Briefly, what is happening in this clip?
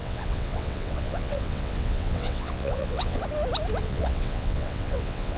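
A flock of Gambel's quail feeding and giving soft, short contact calls, many low wavering notes overlapping one another.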